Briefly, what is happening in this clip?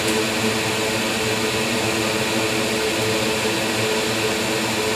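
Steady fan hum with a low steady tone running through it, unchanging throughout.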